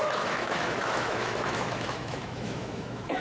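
Audience applause in a large hall, thinning out and fading. Two short coughs come near the end.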